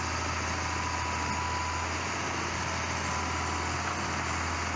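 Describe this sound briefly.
John Deere 8300 tractor's 7.6-litre six-cylinder diesel engine running steadily while the tractor is driven, its low tone shifting a few times.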